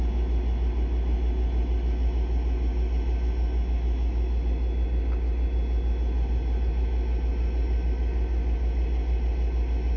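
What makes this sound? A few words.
locomotive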